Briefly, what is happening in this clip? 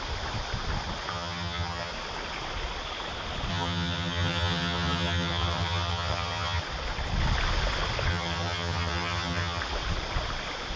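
Water running over rocks in a shallow stream channel, with gusts of wind buffeting the microphone several times.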